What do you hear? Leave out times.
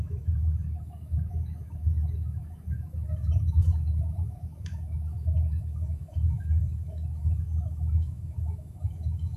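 Vehicle driving on a highway, heard from inside: loud, low road and engine rumble.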